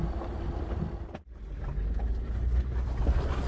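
Vehicle driving on a rough dirt road, heard from inside: a steady low rumble with rattles. The sound cuts out for an instant about a second in, then returns louder.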